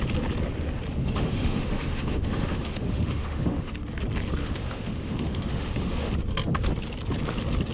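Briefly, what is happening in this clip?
Riding noise from a GT Aggressor Pro mountain bike on a dirt trail: tyres rolling over packed dirt and rocks, with frequent clicks and rattles from the bike over bumps, under steady wind noise on the microphone.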